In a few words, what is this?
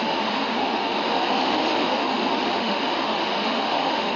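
motorcycle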